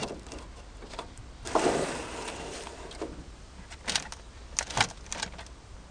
Srem, Andrew's house - wood pile
a pile of different wooden planks, boards, rungs, metal rods
12 August 2012, ~10:00